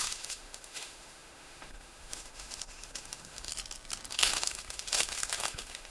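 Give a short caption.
Foil trading-card pack wrapper crinkling and tearing as it is ripped open by hand, in two main bursts.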